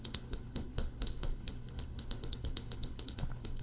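Rapid light clicking of small keys or push-switches, roughly seven clicks a second, unevenly spaced, over a low hum.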